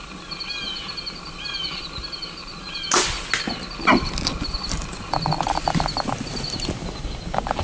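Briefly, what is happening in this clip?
Bow shot.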